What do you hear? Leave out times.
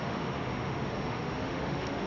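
Steady outdoor city background noise, an even wash of sound with no distinct events.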